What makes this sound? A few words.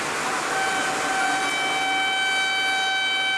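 train horn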